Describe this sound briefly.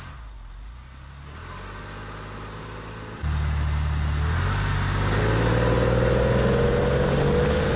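Porsche 911 flat-six engine heard from right at its rear engine lid. It runs at low revs.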